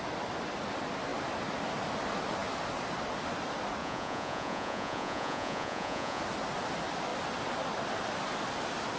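Rough, heavy sea: a steady rushing noise of surf, with no separate wave crashes standing out.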